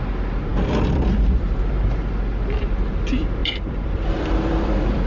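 Steady road and engine rumble inside a moving car's cabin, with two or three short, high squeaks or clicks about three seconds in.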